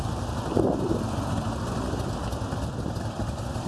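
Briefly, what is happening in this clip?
Harley-Davidson V-twin motorcycle engines idling steadily.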